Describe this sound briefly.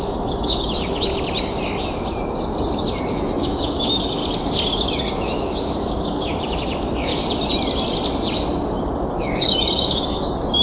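Many birds chirping and singing at once in a dense, overlapping chorus, over a steady low background rush.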